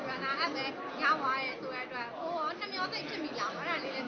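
Speech only: a woman talking in Burmese, with no other sound standing out.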